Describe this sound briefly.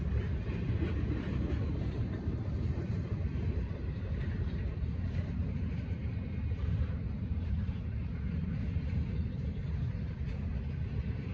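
Intermodal freight cars carrying stacked containers and trailers rolling over the crossing.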